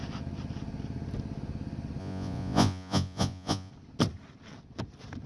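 Pneumatic roofing nailer firing five nails in quick succession into asphalt shingles, starting about two and a half seconds in. Before that a steady motor drone is heard, which fades as the nailing begins.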